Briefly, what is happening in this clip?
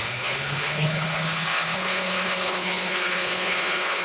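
Metabo random orbital sander switched on.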